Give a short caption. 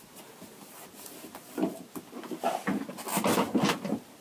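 Irregular rustling and handling noise in short bursts, as a fuzzy blanket brushes right against the microphone while someone shuffles into a chair.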